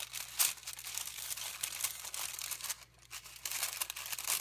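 Parchment paper crinkling and crackling as hands fold and handle a filled food packet, with a louder crackle about half a second in and a short lull just after three seconds, over a faint steady low hum.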